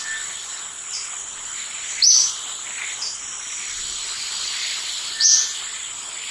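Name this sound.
bird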